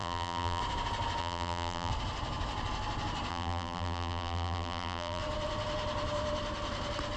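Golf cart driving along a road, its motor whining in a thin tone that slides slowly down in pitch and steps lower about four and a half seconds in, over a steady low rumble.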